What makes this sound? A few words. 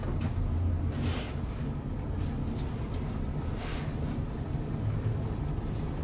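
elevator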